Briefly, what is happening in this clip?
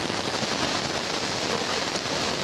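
Heavy tropical rain pouring down steadily, a dense hiss of drops striking the concrete road and leaves.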